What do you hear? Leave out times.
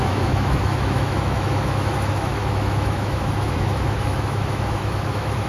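Bizon Rekord Z058 combine harvester's diesel engine starting up.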